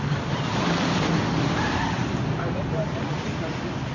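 A wooden roller coaster train running along its track: a rumbling roar that swells about a second in and then eases slightly.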